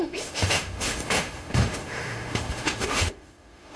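Basketball bouncing on a concrete floor: a few sharp bounces, the two loudest about half a second apart in the middle.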